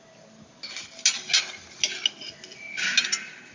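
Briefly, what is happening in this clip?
Knives and forks clinking and scraping on ceramic plates as grilled food is cut, a few sharp separate clinks.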